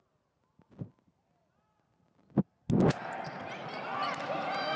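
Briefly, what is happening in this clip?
Basketball game sound in a large gym: the ball bouncing on the hardwood, with spectators' and players' voices overlapping.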